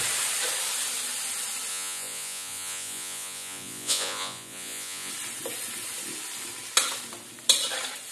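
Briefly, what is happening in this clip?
Water spinach sizzling in a hot wok just after going in wet.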